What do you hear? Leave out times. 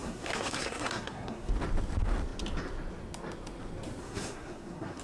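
Plastic microwave rice pouch crinkling and crackling as it is handled.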